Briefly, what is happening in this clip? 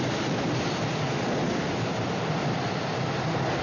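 Keihan electric trains in an underground station.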